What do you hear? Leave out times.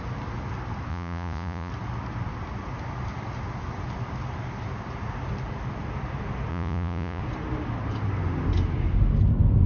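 Steady low rumble of street traffic in the open air.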